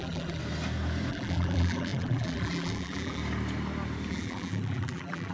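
A motor engine hums, growing louder over the first two seconds and then easing off, with people talking indistinctly over it.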